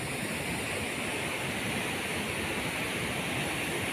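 Floodwater pouring over a river weir: a steady, unbroken rush of turbulent water.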